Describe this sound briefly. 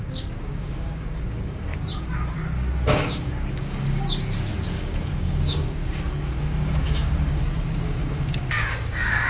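Outdoor animal ambience.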